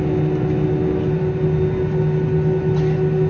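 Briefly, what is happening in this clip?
Steady engine and cabin hum inside a jet airliner taxiing at low power after landing: a few constant tones over an even rush of noise.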